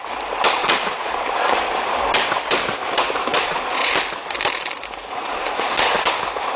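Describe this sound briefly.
Aerial fireworks going off in a rapid series.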